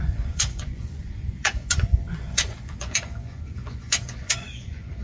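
Hand-squeezed pipe cutter clicking as it is worked through plastic drain pipe: sharp single clicks at uneven intervals, about one a second.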